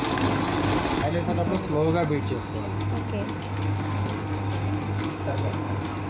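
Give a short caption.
Commercial planetary stand mixer running with a steady motor hum, its wire whisk beating cake batter in a steel bowl.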